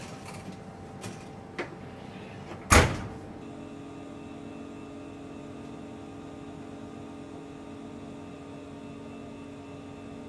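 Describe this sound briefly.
Metal sheet tray slid onto the wire rack rails of a stainless-steel commercial oven with a few light clinks.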